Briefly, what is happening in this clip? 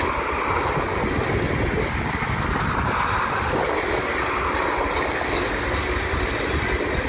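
Freight train of tank cars and boxcars rolling past, its steel wheels on the rails making a steady rumble.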